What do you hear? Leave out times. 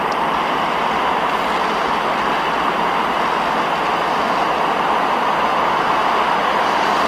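New Holland TM135 tractor engine running steadily under load as it pulls a power harrow and seed drill across ploughed ground, an even drone with no changes in pace.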